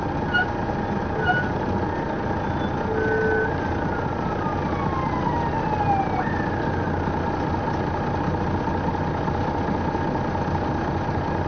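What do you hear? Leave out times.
Interior sound of an MCI D4000 coach with a Detroit Diesel Series 60 engine, running steadily.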